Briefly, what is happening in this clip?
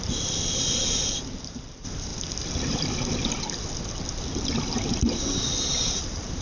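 Underwater sound of a scuba diver breathing through a regulator: a steady wash of bubbling water.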